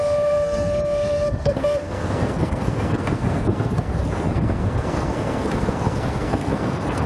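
Narrow-gauge steam locomotive's whistle holding one long steady blast that breaks off about a second in with a brief stutter. The train's coaches keep running on the rails with a steady rumble and clatter throughout.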